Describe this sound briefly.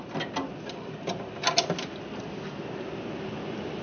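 Hands working a retaining clip and the plastic fittings of a boiler's domestic mixing valve: a scattering of light clicks and knocks.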